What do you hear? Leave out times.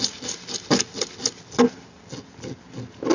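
Knife scaling a gaspereau (alewife): runs of quick, faint scraping strokes as the blade rakes the scales off, with a few sharper clicks among them.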